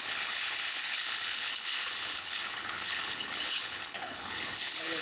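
Broth poured into a hot stainless-steel pan of browned garlic and onion in oil and butter, sizzling steadily as the liquid hits the hot fat, with a metal spoon scraping and clicking against the plate as it pushes the last of the broth off.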